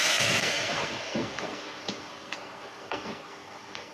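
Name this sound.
sizzling liquid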